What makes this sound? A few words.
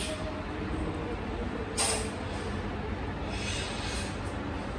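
room noise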